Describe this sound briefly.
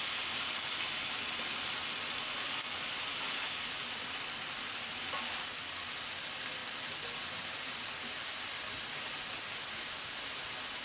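Sliced shiitake, enoki and Japanese leek sizzling steadily in oil in a frying pan.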